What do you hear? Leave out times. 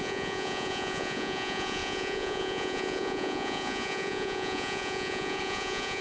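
CSX empty coal train passing.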